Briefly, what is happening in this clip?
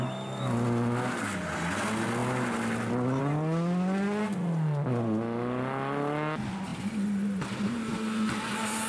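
Rally car engines at racing revs: the first car, a Renault Clio, climbs and drops in pitch through several gear changes and lifts off for a bend.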